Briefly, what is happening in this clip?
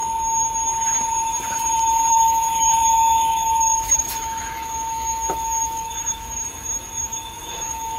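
AC servo motor run by a repaired Yaskawa CACR-20BB1AM servo drive, giving a steady whine that swells and fades in loudness, with a fainter high-pitched whine above it.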